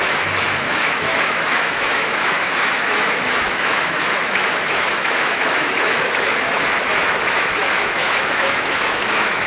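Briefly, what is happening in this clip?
Steady applause from a full concert-hall audience, with the orchestra players clapping too, after a concerto performance.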